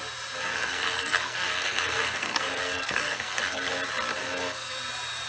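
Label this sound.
rotary tool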